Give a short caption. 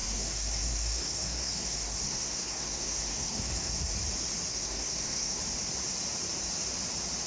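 Steady high-pitched insect chorus droning without a break.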